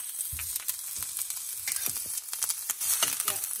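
Pounded ginger frying in olive oil in a stainless steel skillet: a steady sizzle with fine crackling, as a utensil stirs and scrapes it around the pan. A low knock comes about half a second in.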